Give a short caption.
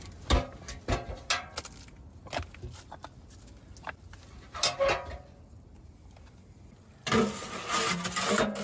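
Sheet-metal stovepipe being worked onto a small steel stove: scattered knocks and clinks of metal on metal.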